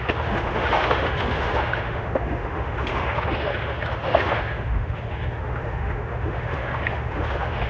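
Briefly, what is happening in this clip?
Wind rumbling on the microphone over lapping, splashing shallow seawater, with no clear single events standing out.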